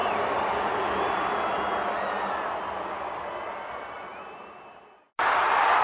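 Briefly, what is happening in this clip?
Spectator crowd at a cricket ground.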